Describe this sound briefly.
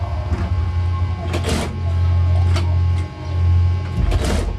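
Juki industrial single-needle sewing machine stitching through a layered jacket placket, its motor hum rising and falling as it sews in stretches.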